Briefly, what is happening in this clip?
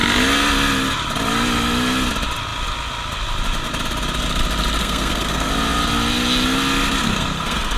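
Dirt bike engine running under the rider, its pitch rising again and again as the throttle is opened through the gears.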